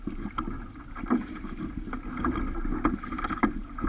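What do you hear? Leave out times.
Water lapping and splashing against a kayak's hull as it is paddled along, with frequent small knocks, picked up close by a camera fixed on the bow.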